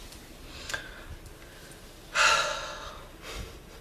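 A woman's loud, breathy sigh about two seconds in, starting suddenly and trailing off, followed by a softer breath.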